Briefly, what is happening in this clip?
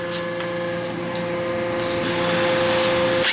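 Cordless drill boring a hole through the cowling of a Veterok 8 outboard motor.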